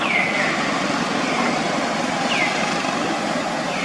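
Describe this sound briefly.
An animal calling over steady background noise.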